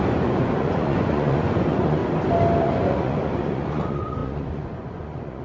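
Running noise inside a New York City subway car: a dense, loud rumble and clatter. Two brief squeals cut through about two and a half and four seconds in, and after that the noise dies down steadily.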